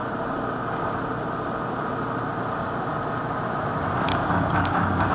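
Vertical milling machine spindle running steadily with a motor hum and whine, a hole cutter feeding down onto a steel pipe. About four seconds in, sharp ticks and scraping join in as the cutter starts biting into the pipe wall.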